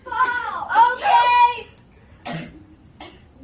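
A child's high voice making wordless sounds that slide up and down in pitch for about two seconds, followed by two short breathy bursts, like coughs or huffs, in the quieter second half.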